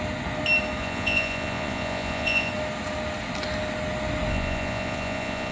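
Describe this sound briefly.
Touchscreen control panel of an automatic coaxial cable stripping machine giving four short beeps as its on-screen buttons are pressed.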